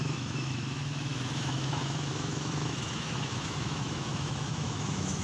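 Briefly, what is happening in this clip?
Steady street traffic: motorcycles and cars passing close by with a continuous mix of engine noise and tyre rumble.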